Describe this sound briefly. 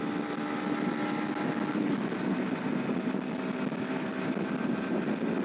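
Bajaj Pulsar NS160's single-cylinder engine pulling hard in top gear with the throttle held open, heard from the rider's seat.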